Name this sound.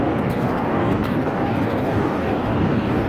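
wind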